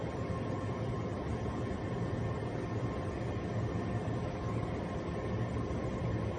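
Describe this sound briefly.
TCM Baler iron chip briquetting press running: a loud, steady mechanical hum with several steady tones from its hydraulic power unit.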